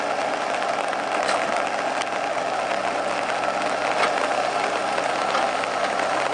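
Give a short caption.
Valmet 840.3 forwarder's diesel engine running steadily while its hydraulic crane works. Scattered knocks from the crane and grapple handling logs come through.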